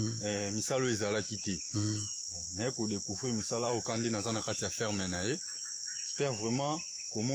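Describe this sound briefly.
A man talking over a steady, high-pitched chorus of insects that runs unbroken underneath.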